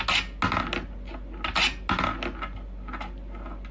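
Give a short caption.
Irregular metallic clinks and rattles, about seven sharp clatters, as a kitten paws at a small wooden toy with a metal wire rail and track.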